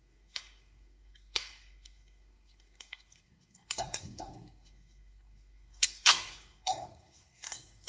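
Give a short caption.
Adhesive tape being pulled off its roll in short rips, about half a dozen times.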